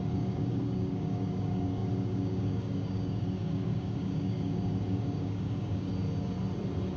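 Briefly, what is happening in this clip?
Steady drone of running plant machinery, with a constant hum of several tones that neither rises nor falls.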